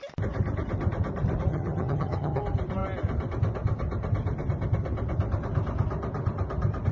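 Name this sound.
wind noise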